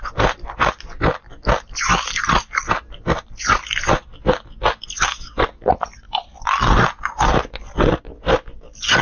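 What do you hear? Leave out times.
Ice cubes dusted in green powder being bitten and chewed, a dense run of sharp, crunchy cracks one after another.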